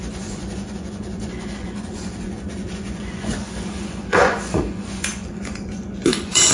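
Kitchen containers being handled on a countertop: a sharp knock about halfway through, a few lighter taps, then a quick run of clinks and rattles with brief ringing near the end, over a faint steady hum.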